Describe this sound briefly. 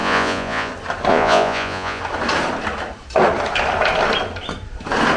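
Cocoa beans being stirred and scooped by hand in aluminium trays: irregular rattling, rustling and scraping of the beans against the metal.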